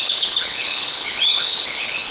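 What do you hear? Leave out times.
Woodland songbirds singing, a dense chorus of overlapping chirps and trills over a steady hiss.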